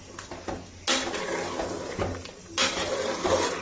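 Steel spoon stirring chicken curry in a pressure cooker pot, knocking sharply against the metal about four times, with food sizzling in the oil underneath.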